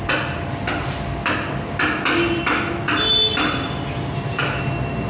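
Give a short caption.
Marker pen writing on a whiteboard: irregular taps and strokes of the tip on the board.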